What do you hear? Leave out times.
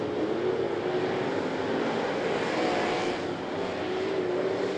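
Several dirt-track street stock cars running laps at moderate, even speed before the green flag.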